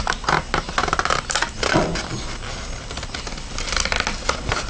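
Stiff plastic blister pack on a cardboard toy-car card being pried and picked at by fingers: irregular clicks, crackles and scratches of plastic and card.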